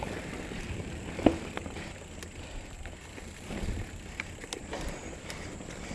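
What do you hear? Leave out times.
Trek Remedy 7 mountain bike ridden over a dirt trail.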